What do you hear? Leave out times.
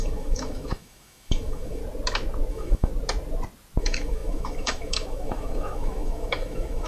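Irregular sharp clicks and taps of hands and a small screwdriver working on a laptop's motherboard and plastic chassis during disassembly, over a low background hum.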